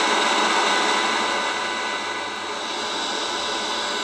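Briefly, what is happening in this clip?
Untuned FM radio static from a small portable Bluetooth speaker's FM tuner.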